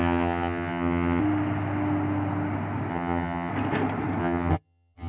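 JCB JS tracked excavator's diesel engine running steadily under working load as it digs, with a few knocks of earth and stones in the bucket about four seconds in. The sound cuts off suddenly near the end.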